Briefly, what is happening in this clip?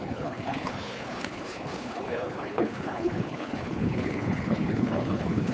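A river cruise boat's engine running steadily under wind noise and rushing water.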